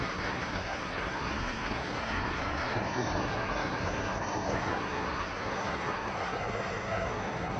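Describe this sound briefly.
Wind rushing over the camera microphone of a bicycle on a fast road descent, a loud, steady rush of noise.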